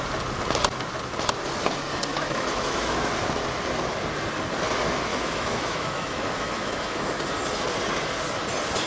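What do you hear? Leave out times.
Motorbike riding along a street: steady engine, tyre and wind noise with a few light knocks from bumps.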